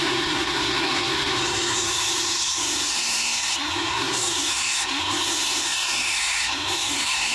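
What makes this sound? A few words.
angle grinder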